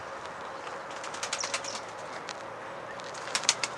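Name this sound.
pigeon wings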